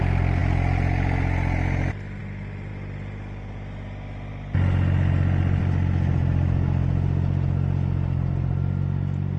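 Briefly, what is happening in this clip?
Small tractor engine running steadily while pulling a rotary tiller through the soil. The loudness steps up and down abruptly several times.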